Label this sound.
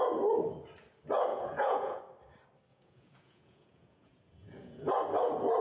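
animal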